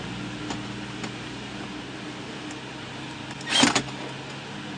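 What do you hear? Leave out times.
Small Milwaukee cordless drill/driver driving a screw into a plastic dash panel.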